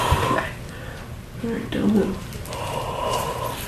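A man breathing out slowly and steadily while a nipple piercing needle is pushed through, a controlled exhale to get through the pain, with a short voiced murmur about two seconds in and a second long exhale near the end.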